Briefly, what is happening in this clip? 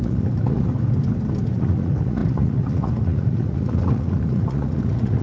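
Road noise inside a vehicle's cabin while it drives on a gravel road: a steady low rumble of tyres and engine, with scattered small clicks of gravel under the tyres.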